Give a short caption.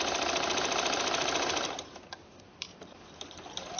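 Juki domestic sewing machine stitching a seam in spurts: the motor winds up gradually.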